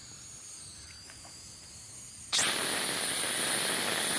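Live steam blowing out of a fire-tube boiler's half-inch engine-outlet ball valve, opened by hand about two and a half seconds in: a sudden, loud, steady hiss.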